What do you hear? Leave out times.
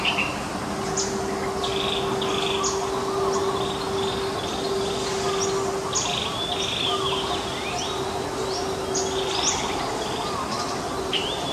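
Birds chirping and trilling in short high calls again and again over a steady outdoor background hum.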